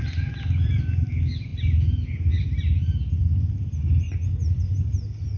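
Small birds chirping and calling, many short notes that rise and fall in pitch, with the highest run of calls in the second half. Underneath is a low, uneven rumble.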